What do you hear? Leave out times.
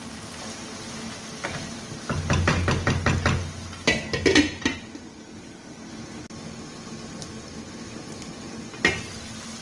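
Chicken pieces frying in oil in a non-stick pan, a steady sizzle.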